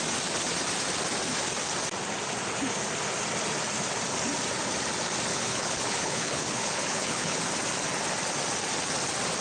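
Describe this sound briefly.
Water steadily splashing and rushing down a landscaped stone waterfall feature, spilling over tiers of rock into a pool.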